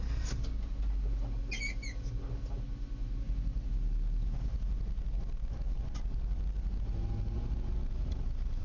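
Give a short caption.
Subaru EJ22 2.2-litre flat-four engine in a VW Type 2 bus, heard from inside the cabin as the bus drives off.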